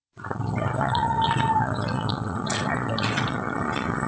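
Kittens eating, with scattered small clicks of chewing over a steady background noise and one short faint call, rising then falling, about a second in.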